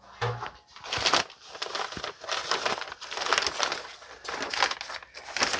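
Plastic bag of earthworm castings crinkling and rustling as it is handled, in a run of irregular crackles that starts about half a second in.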